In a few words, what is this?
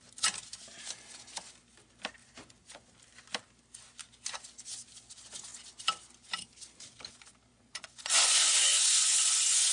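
electric ratchet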